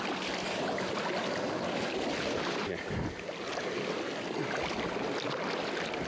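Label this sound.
ocean surf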